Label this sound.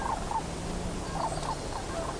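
animal calls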